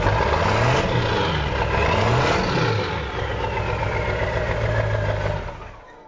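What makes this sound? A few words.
truck engine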